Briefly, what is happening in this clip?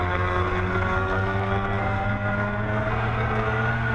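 Motorcycle engine running hard on a race track. Its note slowly falls and rises as the bike slows for corners and accelerates out of them.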